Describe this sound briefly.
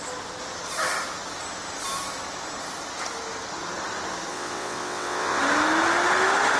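A heavy vehicle coming close and passing.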